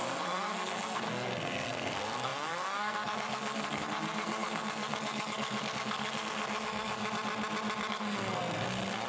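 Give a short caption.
Demolition derby cars' engines revving hard, several at once.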